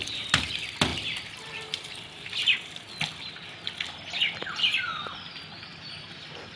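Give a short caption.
Birds chirping in short calls and quick runs, over water from a hose running and splashing onto a whole-house water filter cartridge as it is rinsed.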